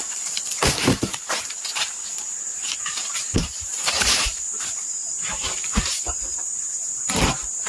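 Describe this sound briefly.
Stihl 070 two-stroke chainsaw running loud.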